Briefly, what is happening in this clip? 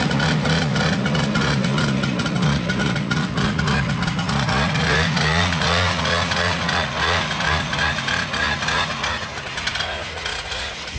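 Vintage two-stroke snowmobile engine running, its speed rising and falling as the sled is ridden.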